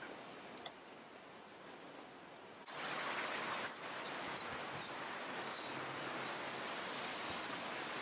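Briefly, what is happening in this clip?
Eurasian wren nestlings begging in the nest.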